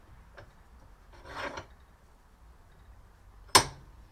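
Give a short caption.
Hands working a motorcycle fork leg clamped upside down in a bench vise.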